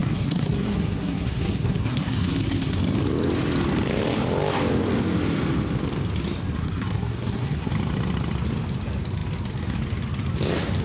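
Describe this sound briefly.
A large group of Harley-Davidson motorcycles riding past, a steady rumble of V-twin engines.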